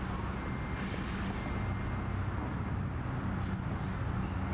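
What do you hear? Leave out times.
Steady low engine drone under a loud, even hiss of outdoor noise.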